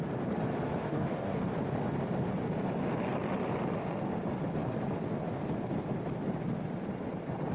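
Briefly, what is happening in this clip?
Suzuki Burgman 650 maxi-scooter being ridden: its parallel-twin engine runs under a steady rush of wind and road noise.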